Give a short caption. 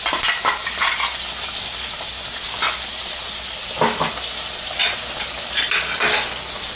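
Butter chicken gravy simmering with a steady sizzle in an enamel pot.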